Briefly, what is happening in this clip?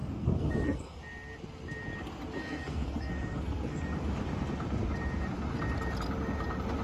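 Komatsu crawler bulldozer's diesel engine running steadily under load as it pushes dirt.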